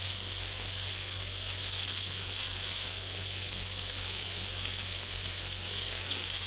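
Steady high-pitched hiss with a low, even hum underneath: the travelling noise of a vehicle ride on an open road, recorded on a small camera.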